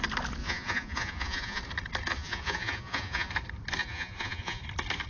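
A hooked fish splashing at the surface beside a kayak as it is brought in, heard as many short, irregular splashes and clicks over a steady low rumble.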